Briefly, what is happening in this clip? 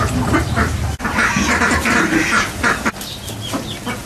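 Chickens clucking and calling at intervals, over scattered light clicks and taps of metal tongs turning food on a wire grill.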